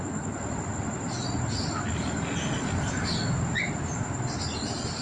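Pet parrot giving a few short chirps, one sharp rising chirp about three and a half seconds in, over a steady background noise and a constant high-pitched whine.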